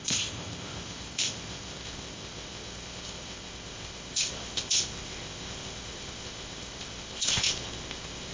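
Light, sharp clicks from a small 1:64 diecast model car being handled and shaken in the fingers while its stiff opening hood is worked free: a few single clicks spread out, then a short quick cluster near the end.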